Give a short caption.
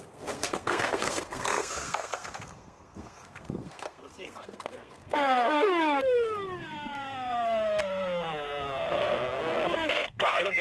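Skateboard wheels rolling on concrete, with sharp clacks as the board is popped and lands during flat-ground tricks.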